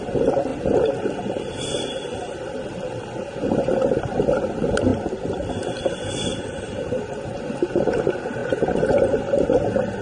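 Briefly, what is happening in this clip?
Scuba diver's regulator breathing heard underwater.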